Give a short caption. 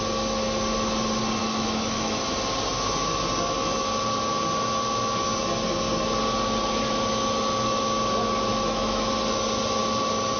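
CNC machine running steadily: a constant machine hum and whine over a noisy rush, with no pauses or knocks.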